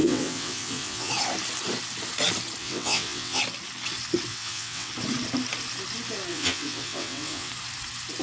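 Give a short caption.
Chopped meat sizzling as it fries in a metal wok over onion, garlic and chili, with the clicks and scrapes of a spatula stirring against the pan.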